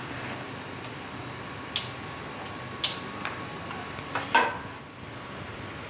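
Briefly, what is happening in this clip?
A few sharp metal clinks and knocks as a steel mould plate is handled on the table of a CNC machining centre.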